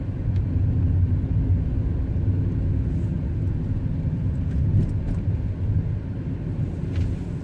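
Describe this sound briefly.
A car driving along: a steady low rumble of engine and tyres on the road, swelling and easing a little.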